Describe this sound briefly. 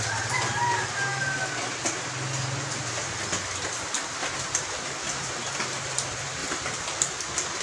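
Steady rain falling, with scattered sharp drips.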